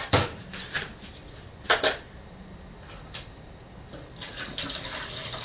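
A few sharp knocks as a plastic water jug is handled, then water pouring from it into a clear plastic jar, starting about three and a half seconds in.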